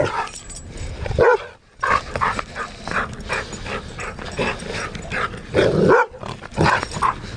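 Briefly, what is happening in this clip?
A dog barking over and over in short, separate barks as it runs about in play; the barking is play, not aggression.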